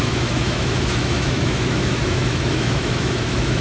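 Steady low mechanical hum of ventilation machinery, even throughout with no breaks.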